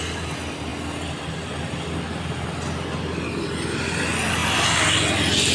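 Road traffic on a bridge: a steady hum and rush of passing vehicles, growing louder as a vehicle passes close about five seconds in.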